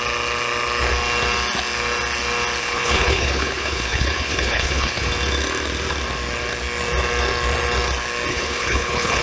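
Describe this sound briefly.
Electric hand mixer running steadily, a constant motor whine, its two wire beaters churning through softened butter in a glass bowl to cream it.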